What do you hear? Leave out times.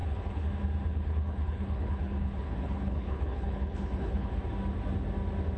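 Two QUBE G-class diesel-electric locomotives approach hauling a container freight train.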